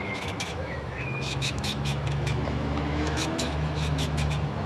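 Hand vegetable peeler scraping down a carrot: faint, quick, short scrapes in irregular runs of two to four strokes.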